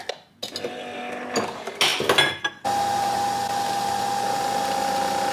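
A few clicks and clatters, then a small electric motor runs steadily with a fixed hum for about three seconds and cuts off suddenly.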